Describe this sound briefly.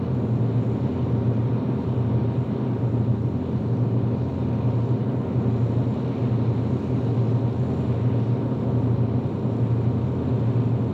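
Several NS 2400-class diesel-electric locomotives running in multiple, pulling a long train of wagons, with a steady engine drone and a regular low throb.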